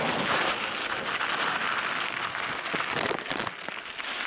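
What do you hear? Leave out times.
Mountain bike rolling downhill on dry dirt single-track: a steady crackling rush of knobby tyres over dirt and small stones, with wind on the helmet-mounted microphone. Scattered clicks and rattles from the bike run through it.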